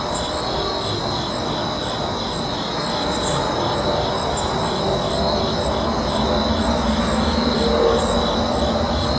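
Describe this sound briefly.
Crickets trilling in a steady, continuous high-pitched chorus.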